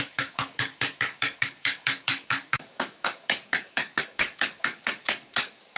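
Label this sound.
knocking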